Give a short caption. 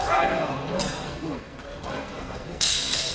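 Steel training swords clashing during a fencing exchange: a string of sharp metallic clashes and rings, several in quick pairs, with voices between them.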